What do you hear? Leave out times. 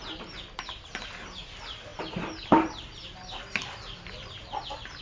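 A pomelo and shrimp salad with leaves being tossed by hand and spoon in a plastic bowl: soft wet rustling and small clicks.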